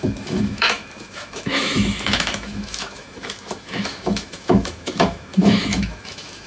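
A puppy nosing and mouthing a long stick on a wooden floor: scattered light knocks, taps and scrapes of the stick and the puppy's paws.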